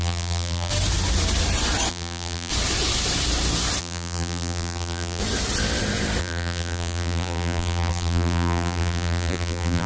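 Pav frying in butter and masala on a flat iron tawa, a steady sizzle with a few clicks of a metal spatula against the griddle, over a low rumble of street traffic and background voices.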